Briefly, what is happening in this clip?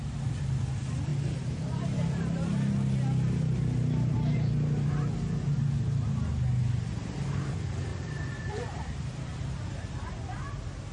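City street traffic: vehicle engines running steadily in the road.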